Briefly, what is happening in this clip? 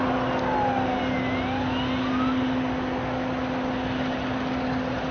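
Steady low hum of idling engines over outdoor traffic noise.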